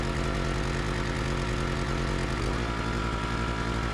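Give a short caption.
Small gas engine of a Country Line 32-ton hydraulic log splitter running steadily, its sound changing a few times as the ram is driven through logs to split them.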